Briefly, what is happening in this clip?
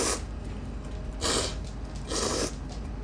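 A person slurping ramen noodles, four quick hissing pulls of air and noodles, with a small sharp click shortly before the last one.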